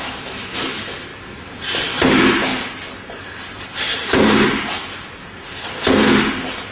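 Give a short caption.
Front kicks landing on a handheld strike shield.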